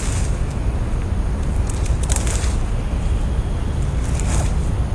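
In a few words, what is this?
alligator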